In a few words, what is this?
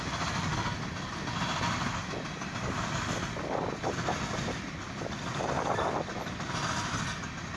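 freight train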